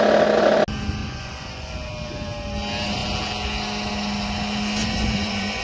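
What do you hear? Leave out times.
Concrete poker vibrator running steadily with a constant hum while compacting freshly poured concrete in a column form.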